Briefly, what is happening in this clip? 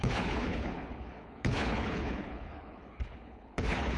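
Kerala temple-festival fireworks.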